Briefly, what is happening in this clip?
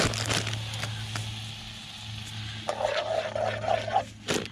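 Gas canister camping stove burning steadily under a pot, with a spork scraping and tapping against the pot as garlic is stirred in it.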